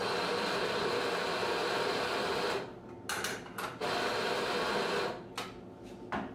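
Doserless electric espresso grinder grinding fresh coffee into a portafilter. It runs steadily for about two and a half seconds, gives a couple of short pulses, then runs again for just over a second; a few short knocks follow near the end.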